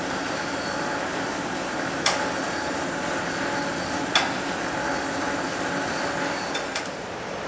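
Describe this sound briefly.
A ship's mooring winches and deck machinery running steadily as the lines are worked.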